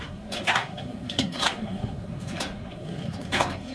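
A steady low machine hum with several short, sharp knock- and hiss-like noises over it. It cuts off suddenly at the very end.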